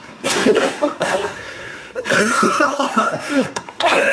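A person coughing and retching in several harsh, voiced heaves, vomiting onto a sandwich.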